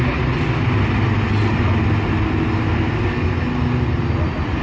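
Empty flat wagons of a freight train rolling along the rails: a steady rumble of wheels on track.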